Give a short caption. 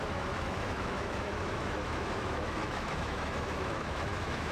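Tractor diesel engines running as tractors drive past.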